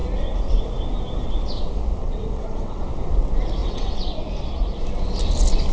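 Outdoor ambience: a steady low rumble with a few short bird chirps over it.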